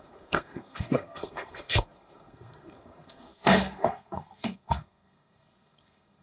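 Cardboard phone box being opened by hand: a run of light taps and scrapes as the white lid is worked off, then a louder knock about three and a half seconds in as the lid is set down on the table, followed by a few small taps.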